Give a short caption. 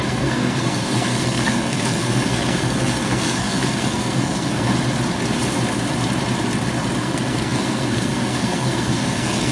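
Steady low mechanical hum.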